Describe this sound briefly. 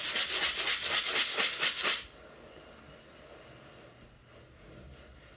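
A plastic tub being shaken fast.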